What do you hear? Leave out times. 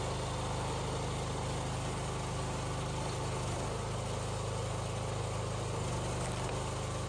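Small gas engine of a hydraulic log splitter running steadily. A few short knocks and brief shifts in the engine note come as the ram is driven through firewood rounds and the wood splits.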